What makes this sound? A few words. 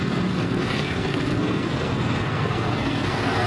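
race car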